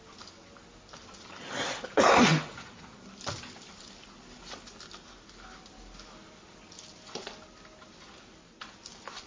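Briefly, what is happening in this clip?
Tarot cards being dealt and laid down one by one on a cloth-covered table: many soft, scattered taps and small clicks.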